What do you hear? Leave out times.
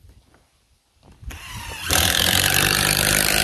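Cordless DeWalt drill-driver driving a screw into a wooden dock board.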